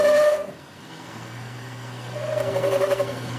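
Metal lathe turning a steel pipe, with the cutting tool biting into the spinning workpiece in two loud spells of cutting noise with a whine in it: one just at the start, the other about halfway through. Under them runs the machine's steady hum.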